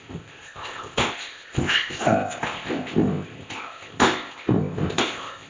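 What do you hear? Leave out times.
Gloved punches landing during boxing sparring: a string of irregular, sharp thuds as boxing gloves hit gloves, guard and headgear.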